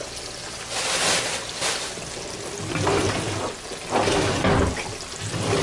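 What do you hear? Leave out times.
Floured chicken thighs frying in hot oil in a cast-iron skillet: a steady sizzle with crackles and pops.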